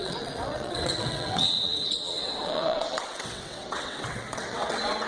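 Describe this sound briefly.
Indoor basketball game: players and spectators calling out over a bouncing basketball and brief high sneaker squeaks, echoing in the gym hall.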